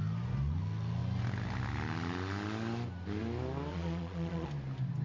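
Demolition derby cars' engines revving hard, several at once, the pitch climbing, falling away sharply about three seconds in, then climbing again.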